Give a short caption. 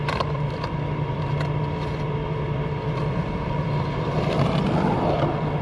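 A steady mechanical hum at a constant pitch.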